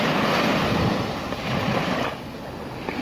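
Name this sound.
waves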